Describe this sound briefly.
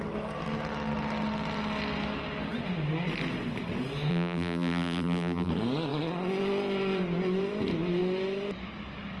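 Ford Fiesta rally car's engine running hard.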